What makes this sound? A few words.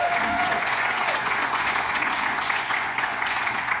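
audience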